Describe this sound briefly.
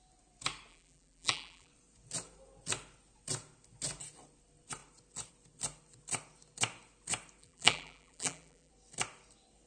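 Kitchen knife slicing a red onion on a wooden chopping board.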